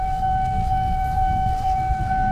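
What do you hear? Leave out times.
Railway level-crossing warning alarm sounding one continuous, steady high tone, the signal that a train is approaching and the barriers are closing. Under it runs the rumble of road traffic, motorcycles and cars, waiting at the crossing.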